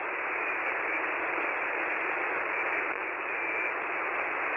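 Steady, loud hiss of shortwave band noise from a ham radio receiver tuned to single sideband on 7.188 MHz, the 40-metre band, with no station transmitting; the hiss is narrowed to the thin, telephone-like range of the receiver's sideband filter.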